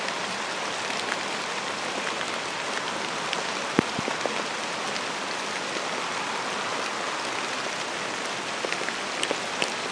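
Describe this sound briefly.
Steady rain falling: a constant hiss with scattered sharper taps of single drops.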